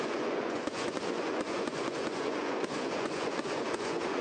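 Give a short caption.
Cake firework firing continuously: shots and bursting shells in a dense run of bangs and crackles over a steady rushing noise.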